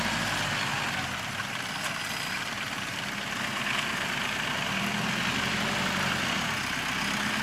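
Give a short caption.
Small farm tractor's diesel engine running under load as it works through a flooded rice paddy on steel cage wheels, its engine speed rising and falling several times.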